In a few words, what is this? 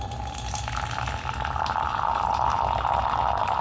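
water pouring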